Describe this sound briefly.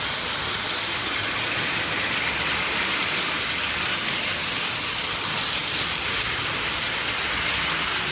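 Battery-powered Plarail toy trains running on plastic track: a steady whir of small motors and gears with the rattle of plastic wheels.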